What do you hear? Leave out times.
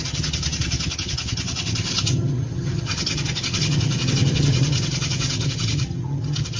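A thin fish-dart rod rubbed rapidly back and forth on sandpaper to grind its tip to a point.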